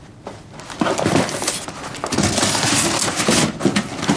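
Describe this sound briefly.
A cardboard box being handled and unpacked: cardboard and packing rustling and crinkling, with many scattered thumps and knocks.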